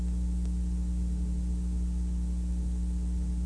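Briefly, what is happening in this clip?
Steady low electrical hum with a faint even hiss and nothing else: the empty audio track of a silent film transfer.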